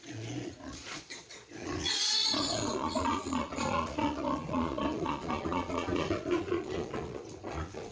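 Piglet squealing as it is caught and held for a deworming injection: a loud, sharp, high squeal about one and a half seconds in, then rapid squeals and grunts without a break.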